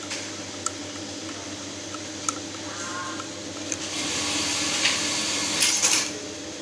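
Electric motor of a button-attaching machine giving a steady low mains hum, with a few light clicks and a short rustle from the wires being handled.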